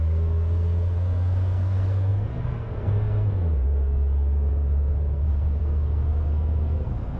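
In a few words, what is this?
vehicle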